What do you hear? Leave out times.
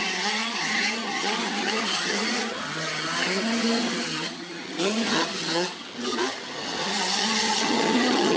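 Small youth motocross bike engines revving hard on a dirt track, the pitch climbing and dropping again and again as the riders open and close the throttle, with the sound dipping briefly several times.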